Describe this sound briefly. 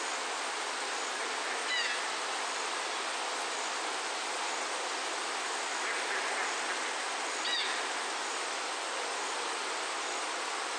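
Steady rain falling. A few short chirps stand out over it.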